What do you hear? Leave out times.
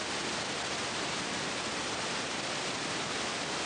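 Steady, even hiss with nothing else in it: noise on the soundtrack of a transferred silent film.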